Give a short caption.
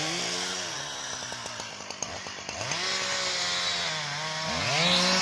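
Husqvarna 365 two-stroke chainsaws working through fallen pine branches, the engine pitch sweeping up under throttle and dropping back to idle several times.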